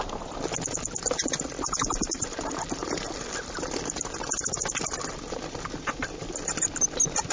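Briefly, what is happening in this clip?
Rat squeaking.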